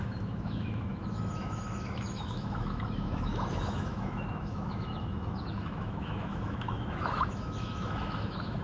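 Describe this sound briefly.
Calm river ambience: scattered bird chirps over a steady low rumble.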